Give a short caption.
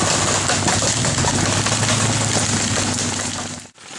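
A paintball tank's engine running steadily with a low hum.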